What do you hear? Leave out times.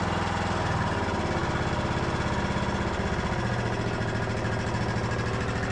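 Briggs & Stratton 17.5 hp single-cylinder OHV engine on a riding mower starting almost at once and running steadily, its first run after a head gasket replacement.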